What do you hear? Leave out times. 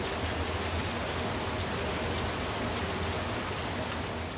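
Heavy rain pouring down onto wet ground and vegetation.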